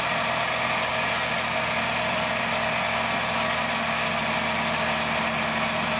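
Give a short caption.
A 1989 Ford L8000 dump truck's 7.8-litre six-cylinder diesel engine running steadily at idle.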